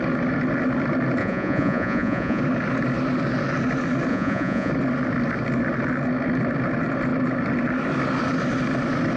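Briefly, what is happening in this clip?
A small motor drones at a steady pitch.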